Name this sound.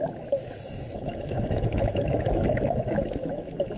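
scuba bubbles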